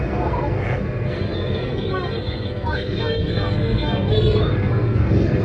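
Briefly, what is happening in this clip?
Corded electric hair clippers buzzing steadily as they cut short hair over a comb, the hum swelling and easing as the blade works through the hair.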